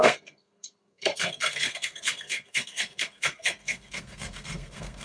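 Fresh ginger root being rubbed up and down a metal box grater: a fast, even run of rasping strokes, about five a second, that slowly fade. It opens with a few sharp knocks.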